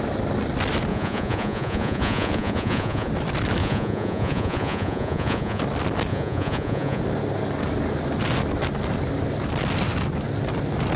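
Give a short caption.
Helicopter descending low overhead to land, its rotor and engine noise loud and steady.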